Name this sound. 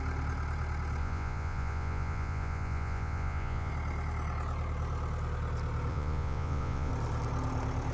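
skid steer engine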